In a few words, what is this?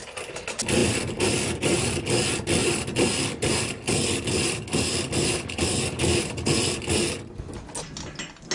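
chain hoist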